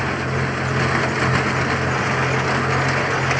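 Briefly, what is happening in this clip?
A tractor engine runs steadily while it drives a tractor-mounted reaper binder through the crop, growing louder as the machine comes closer.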